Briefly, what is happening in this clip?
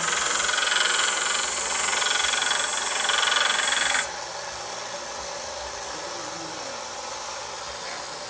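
Small benchtop belt sander running.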